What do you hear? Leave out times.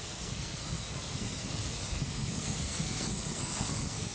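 Wind noise from the airflow of paraglider flight buffeting the camera microphone: a steady low rumble with a constant hiss above it.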